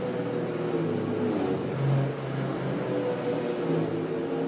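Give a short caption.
Silvercrest SC-1589 blender running loudly, its motor and blades blending tiger nuts and water into a fine milky mixture. The whir holds steady while its pitch wobbles slightly up and down as the load churns in the jug.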